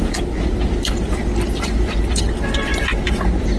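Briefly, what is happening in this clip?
A person chewing a mouthful of spicy stir-fried pork, with a few sharp clicks spread through the chewing.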